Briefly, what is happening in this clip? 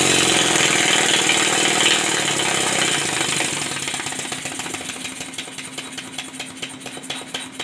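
Stuart 10H model steam engine running.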